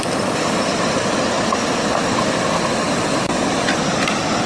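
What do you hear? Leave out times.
Machete chopping at wooden and bamboo sticks.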